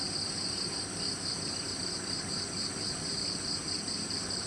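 Insects chirping in a steady, even pulse, about four pulses a second, high-pitched and continuous.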